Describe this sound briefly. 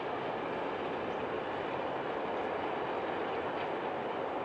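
Freight train wagons rolling along the track, a steady rumble of wheels on rails.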